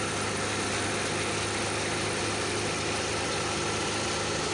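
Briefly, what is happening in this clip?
Old Gleaner self-propelled combine running steadily as it harvests oats: its engine and the threshing machinery turning at a constant pace.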